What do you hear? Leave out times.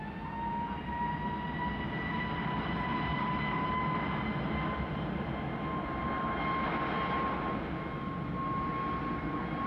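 Airbus A320neo's CFM LEAP-1A jet engines spooling up on the landing roll.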